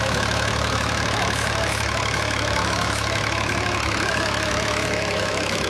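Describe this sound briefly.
Farm tractor's diesel engine running steadily under load while plowing, heard loud and close from the driver's seat beside the exhaust stack.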